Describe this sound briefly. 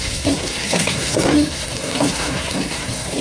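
Chicken pieces sizzling in hot oil in a nonstick pan, browning, with repeated short knocks and scrapes of a wooden spatula against the pan as the pieces are turned and lifted out.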